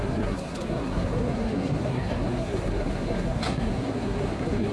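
Steady bubbling and running water of an aquarium's circulation, an even wash of noise, with one short click about three and a half seconds in.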